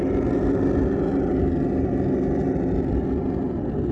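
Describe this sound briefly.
Traxxas TRX-6 6x6 RC crawler's onboard sound system playing a simulated engine, its pitch rising and falling with the throttle as the truck crawls over rocks.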